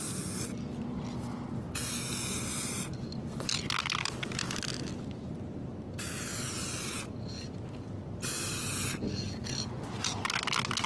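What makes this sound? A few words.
spray paint can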